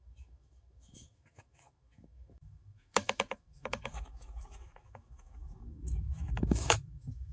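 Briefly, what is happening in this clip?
Handling noise from metal feeding tongs and a plastic enclosure.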